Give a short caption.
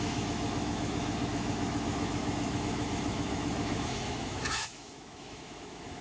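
Diesel switcher locomotive idling steadily.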